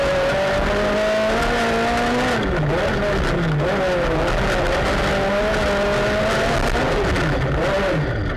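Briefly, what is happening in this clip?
Rally car engine heard from inside the cabin at full stage pace, its revs climbing and dropping over and over with gear changes and lifts. Constant gravel and road noise runs underneath.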